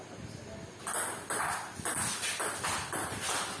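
Table tennis rally: a ball being hit back and forth, a quick series of sharp clicks off the paddles and the table, about two to three a second, starting about a second in.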